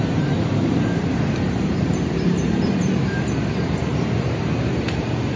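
Steady low outdoor rumble, with a few faint, short bird chirps about two seconds in.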